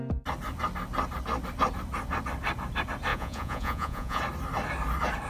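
A UGEE M708 stylus nib scratching across the tablet's textured drawing surface in quick, repeated short strokes, several a second.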